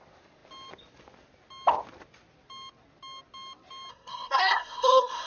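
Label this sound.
heart monitor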